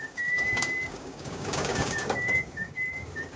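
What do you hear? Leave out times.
Domestic pigeons in a loft, cooing.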